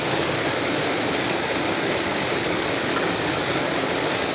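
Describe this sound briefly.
Steady, even rushing noise like running river water, starting abruptly a moment in and holding unchanged throughout.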